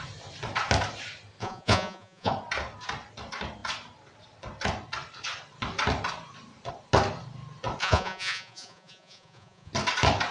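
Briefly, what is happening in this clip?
A football kicked with the inside of the foot against a wall and rebounding, again and again.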